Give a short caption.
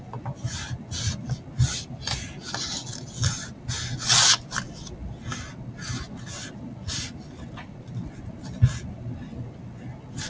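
Wax crayon drawn across a paper plate in short zigzag strokes.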